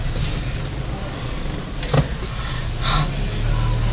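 Car cabin noise while driving slowly: a steady low rumble from the engine and tyres, with a single short knock about two seconds in.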